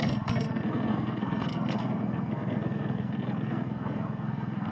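Miniature petrol-hydraulic locomotive's petrol engine running steadily under way, with a few sharp clicks near the start and again about two seconds in.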